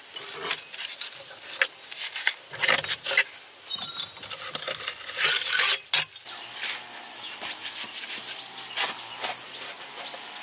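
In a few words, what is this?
scraping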